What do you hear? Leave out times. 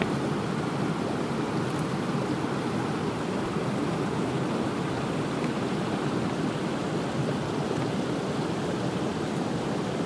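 A steady, even rushing noise that does not change in level.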